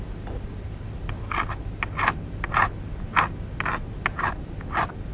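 A hand-held stone rubbed in short scraping strokes across the edge of a flint core's striking platform, about a dozen strokes, two or three a second, starting about a second in. This is abrading the platform edge to prepare it before the next blade is struck.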